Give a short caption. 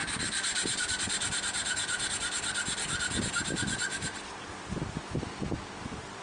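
A valve being lapped into its seat in a small air-cooled engine cylinder head: a lapping stick is twirled back and forth between the palms, and the valve face grinds against the seat through lapping compound with a gritty rasping rub.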